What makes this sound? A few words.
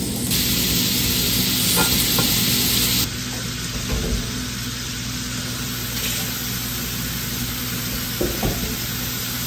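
frying food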